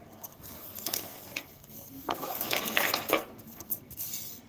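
Steel dissecting forceps and glass petri dishes being handled and set down on a paper-covered table, with a series of irregular clinks and scrapes.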